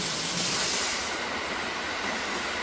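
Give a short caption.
Steam locomotive letting off steam.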